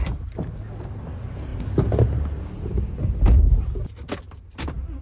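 Clicks and clunks as a fuel nozzle is handled and someone climbs into a Toyota Tacoma pickup's cab, over a low rumble. A heavy thump comes about three and a half seconds in as the driver's door shuts, followed by a quick run of clicks like keys jangling.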